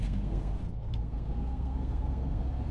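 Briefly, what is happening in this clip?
Motorboat running at speed across open water: a steady engine drone with water rushing and wind on the microphone.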